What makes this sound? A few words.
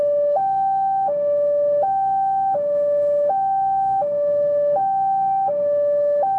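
warning signal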